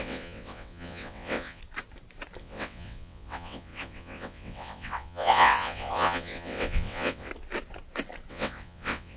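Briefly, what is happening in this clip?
Close-miked eating: crunchy bites and wet chewing of sugary pink sweets, with about four louder crunching bites spread through.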